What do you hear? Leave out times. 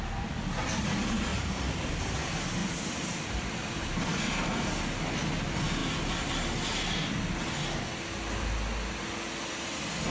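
Loud film soundtrack playing in a 4DX cinema: a continuous deep rumble, like vehicles or engines.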